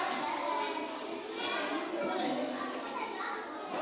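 A roomful of kindergarten children talking and calling out all at once, a steady din of many overlapping young voices echoing in a large hall.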